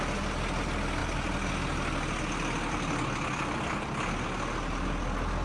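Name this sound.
truck engine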